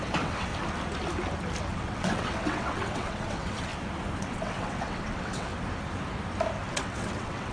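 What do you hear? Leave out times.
Water running into a fish-hatchery tank through a PVC pipe tap: a steady wash of trickling water with many small splashes and drips, and a low steady hum underneath.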